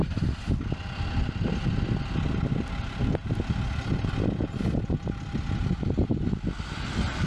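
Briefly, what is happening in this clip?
International DT466E 7.6-litre inline-six diesel engine of a 2000 International 4900 truck running, with frequent knocks and rattles.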